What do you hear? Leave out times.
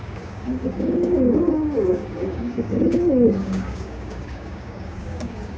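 Fantail pigeon cooing.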